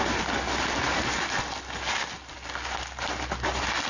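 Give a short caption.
Bubble wrap and packing paper crinkling and rustling as they are pulled off a package by hand.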